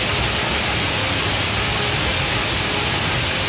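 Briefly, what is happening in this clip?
Steady, even rush of a waterfall's falling water, unchanging throughout.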